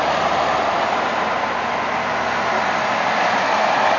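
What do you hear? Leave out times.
Heavy trucks, a road train among them, and cars passing close by on a highway: diesel engine drone and loud tyre-on-road noise.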